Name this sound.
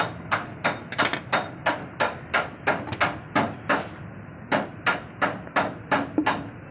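hammer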